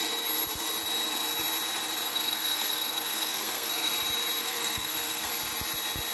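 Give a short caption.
Benchtop bandsaw running with a steady motor hum and whine while its blade cuts through a thin board.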